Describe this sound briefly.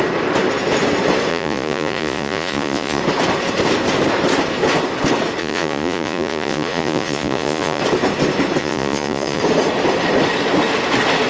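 Express train coaches running at speed, heard from an open door: a steady rumble of steel wheels on the track with irregular clacks over rail joints. A faint steady wheel squeal runs through as the train rounds a curve.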